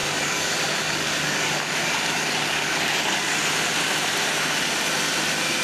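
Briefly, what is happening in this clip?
Bobcat S750 skid steer's diesel engine running steadily as the machine drives.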